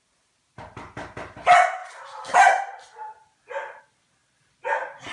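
A Komondor barking: a string of barks that starts after a quick run of short ticks about half a second in, with the loudest barks about one and a half seconds in and near the end.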